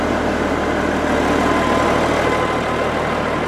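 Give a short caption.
Peterbilt semi truck's diesel engine running steadily at low speed as the truck pulls slowly away.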